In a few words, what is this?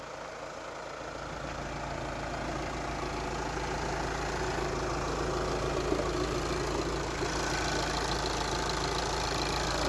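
diesel engine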